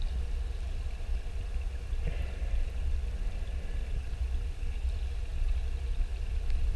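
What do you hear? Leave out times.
Steady low underwater rumble picked up by a submerged camera.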